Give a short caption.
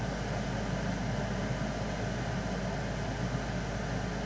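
Keihan electric train running at speed, heard from inside the carriage as a steady rumble of wheels and running gear. One sharp knock comes late on.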